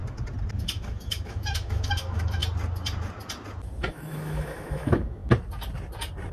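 Light irregular clicks and small creaks over a low hum, with a few sharper knocks about four to five and a half seconds in, from a Commodore's rear axle being worked on a transmission jack to cycle its newly tacked four-link suspension and check it for binding.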